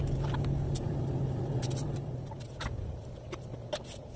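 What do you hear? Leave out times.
Kitchen preparation sounds: many short taps and clicks, including a knife chopping herbs on a wooden cutting board, with brief hissing and scraping and a faint low hum between them.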